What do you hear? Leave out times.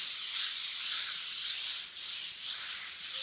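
Coarse sandpaper on a hand pad rubbed in circles against a painted concrete pool wall, a continuous scratchy rasp that swells and dips with each stroke. The old paint is being keyed for a fresh coat.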